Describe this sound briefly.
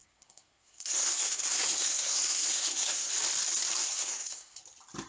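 Clear plastic wrapping crinkling and rustling as it is pulled off a frame, in two bursts.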